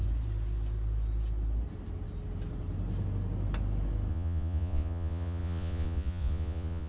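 A small fishing boat's engine running steadily, under heavy wind rumble on the microphone.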